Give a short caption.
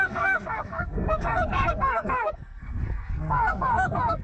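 A large flock of snow geese calling overhead, a dense, continuous chorus of honks, with wind rumbling on the microphone.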